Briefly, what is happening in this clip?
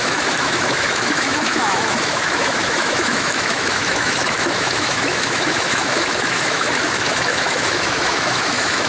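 Shallow rocky forest stream running steadily over stones, an even rushing babble of water.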